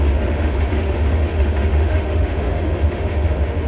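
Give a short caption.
Norfolk Southern freight train's cars rolling past at a distance, a steady low rumble throughout.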